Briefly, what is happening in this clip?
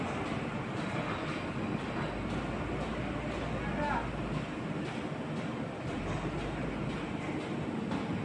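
CHM-1400 roll-to-sheet paper sheeter running in production, four reels of 65 gsm offset paper unwinding into the cutter, giving a steady, dense mechanical clatter.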